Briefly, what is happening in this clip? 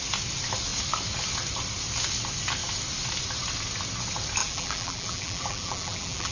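An egg frying in oil in a cast-iron skillet.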